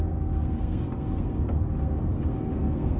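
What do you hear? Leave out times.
Steady low drone of a boat motor, with a faint steady hum on top.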